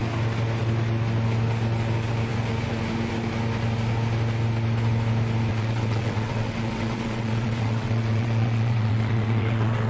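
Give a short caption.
Hazelnut thresher (patoz) running steadily: a loud, even engine hum with a dense noise of the threshing drum over it.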